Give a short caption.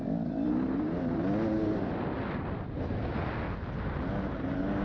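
Enduro dirt bike's engine heard from the rider's helmet, revving hard and falling off over and over as it is ridden through a muddy race track, the pitch sweeping up and down repeatedly.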